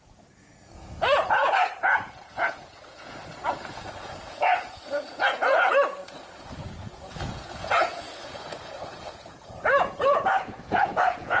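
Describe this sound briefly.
Dogs barking in quick runs of repeated barks with short pauses between, while they attack a monitor lizard in a pond.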